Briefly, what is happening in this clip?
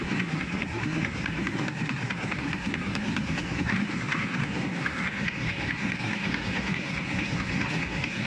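Broom brush tufting machine running, its tufting head punching bristle tufts into a plastic broom block with a fast, even rhythm of mechanical strokes over a steady hum.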